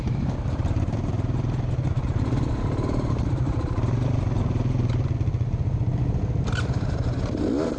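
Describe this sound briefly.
Enduro motorcycle being ridden, its engine revving up and down again and again as the throttle opens and closes, with a few sharp knocks.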